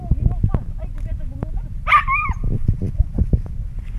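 A dog gives one short, high yelp about two seconds in. Around it come scattered scrapes and rustles of hands digging in soil and dry leaves.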